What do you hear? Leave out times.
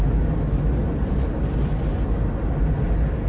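Steady low rumble of a car's engine and tyres on the road, heard from inside the moving car's cabin.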